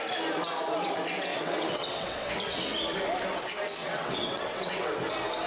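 A basketball being dribbled on a hard court floor, with players and spectators calling out, echoing in a large hall.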